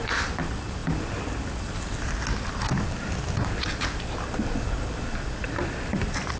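Light handling sounds of a portable fridge's plastic case: scattered small clicks and taps, with a few sharper clicks later on.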